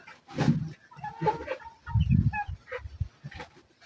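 Chickens clucking softly in short scattered calls, with a few soft low thumps close by.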